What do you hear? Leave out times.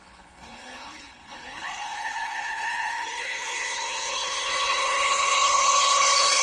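Carson Specter 1:8-scale nitro RC car's small two-stroke glow engine revving high and falling back again and again as it is driven, with pitch dips on each let-off.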